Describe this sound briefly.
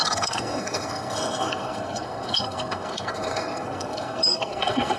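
Scattered sharp clicks and light metallic knocks and rattles from gloved hands working parts loose around an electric lathe motor.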